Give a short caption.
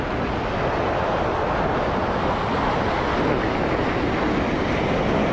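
Ocean surf washing over rocks, with wind buffeting the microphone: a steady rushing noise.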